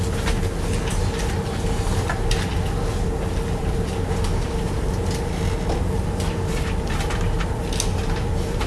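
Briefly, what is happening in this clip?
Steady room hum with a constant mid tone, under scattered short ticks and scrapes like a marker on a whiteboard.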